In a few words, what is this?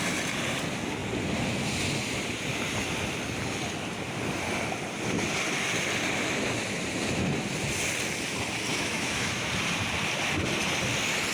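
ocean waves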